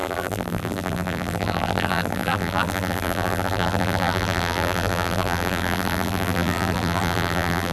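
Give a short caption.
Bell UH-1D Huey helicopter running on the ground: its Lycoming T53 turboshaft and two-blade main rotor make a choppy low rumble.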